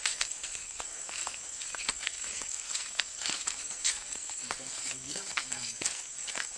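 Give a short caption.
Footsteps crunching on a trail littered with dry bamboo leaves, an irregular run of small crackles and scuffs from people walking, over a steady high-pitched drone.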